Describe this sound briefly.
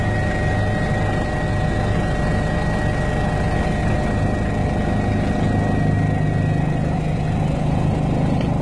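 Helicopter turbine engine and rotor running steadily, heard from inside the cabin, with a thin steady high whine over the drone.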